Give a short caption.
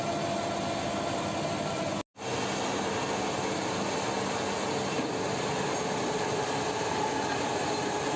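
Heavy hydraulic machinery running steadily at close range: the diesel engine and hydraulics of a Sany SR150C rotary drilling rig.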